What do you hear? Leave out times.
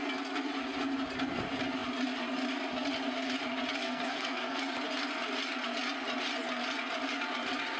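Many large cowbells (cencerros) clanging together in a dense, unbroken din, without let-up.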